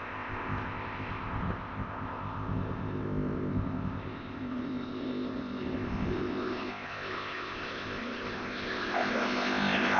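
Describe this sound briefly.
Gulfstream G550 business jet on final approach, its twin Rolls-Royce BR710 turbofans growing steadily louder as it comes in to land.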